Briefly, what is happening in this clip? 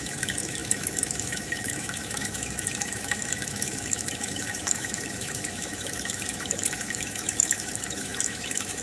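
Aquarium water bubbling steadily, a dense crackle of small bubbles and splashes from the air stone and filter.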